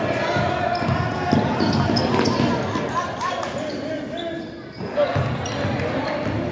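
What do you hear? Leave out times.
A basketball bouncing on the hardwood floor of a school gym, with players' and spectators' voices echoing through the large hall.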